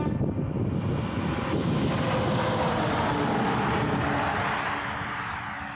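An SUV driving past close by on a two-lane road, its tyre and engine noise swelling to a peak about two and a half seconds in and then fading as it goes away. A short pitched tone sounds at the very start.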